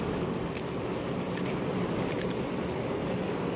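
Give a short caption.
Steady rushing of turbulent tailwater below a dam, with a faint low hum beneath and a few small clicks.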